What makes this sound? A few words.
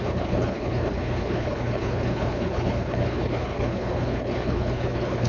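room hum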